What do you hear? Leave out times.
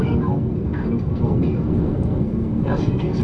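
Steady low rumble of a moving JR East E657-series limited express train, heard from inside the passenger car, with people talking over it throughout.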